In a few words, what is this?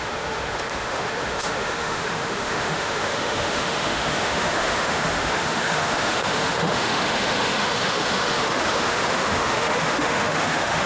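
creek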